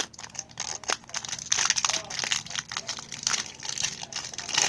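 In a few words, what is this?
card packaging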